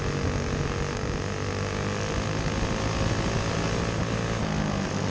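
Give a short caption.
Racing go-kart engine heard on board at race pace.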